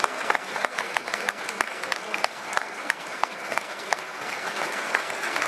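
Theatre audience applauding at a curtain call: a dense, steady patter of many hands clapping, with some single sharp claps standing out.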